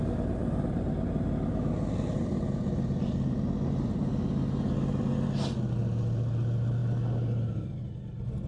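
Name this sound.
airboat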